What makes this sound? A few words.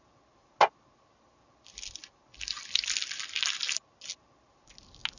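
knife scraping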